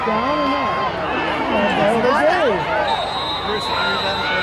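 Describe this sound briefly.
Spectators at a football game yelling and talking over one another, many voices at once with cheers and single shouts.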